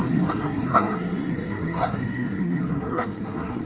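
Geese honking, short calls several times a second at first and fewer after about two seconds, over a steady low rumble.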